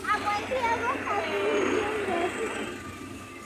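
People talking, with voices coming and going over steady outdoor background noise.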